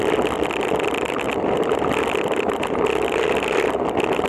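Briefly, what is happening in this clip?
Riding noise picked up by a camera mounted on a moving bicycle: steady tyre-on-pavement rumble with a light rattle from the bike.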